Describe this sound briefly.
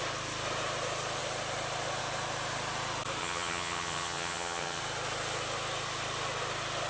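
Predator 420cc gas-engine pressure washer (4,400 PSI) running steadily at full throttle while its wand blasts water at a vinyl fence. Its tone shifts abruptly a few times.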